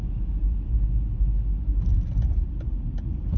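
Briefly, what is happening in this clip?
Car driving on city streets, heard from inside the cabin.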